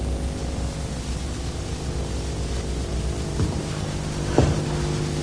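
A steady low hum made of several level tones, with a few soft knocks near the end.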